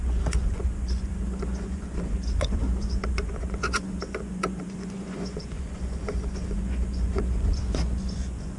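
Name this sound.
screwdriver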